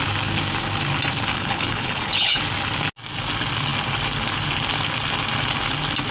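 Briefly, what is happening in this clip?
Beef chunks and sliced onions with spices sizzling and bubbling in a pan, a steady faint crackle. It is broken by a few sharp clicks and by three brief moments where the sound cuts out completely.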